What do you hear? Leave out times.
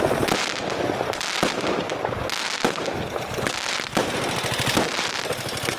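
Primed Pyrotechnics Casino 50-shot barrage cake firing its 20 mm tubes in quick succession: sharp, loud shot after shot, with a continuous crackle between the reports.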